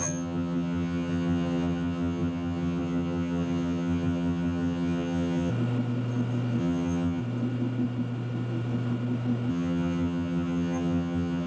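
Steady low electric hum of shop machinery running, with one brief light metallic clink a fraction of half a second in.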